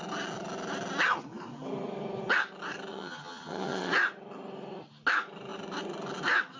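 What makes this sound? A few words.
dog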